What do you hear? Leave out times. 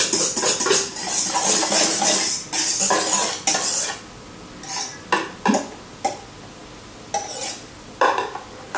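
Wire whisk stirring stiffly beaten egg whites in a stainless steel bowl.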